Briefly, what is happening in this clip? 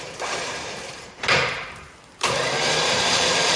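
Electric winch motor running under its wired remote, with a steady whine.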